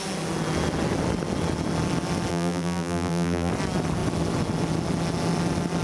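DJI Phantom quadcopter's propellers running with a steady hum, its pitch dipping slightly now and then, under a rushing wind noise.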